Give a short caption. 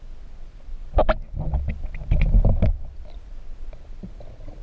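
Muffled underwater rumble and water movement picked up by a submerged camera, broken by several sudden knocks and thumps.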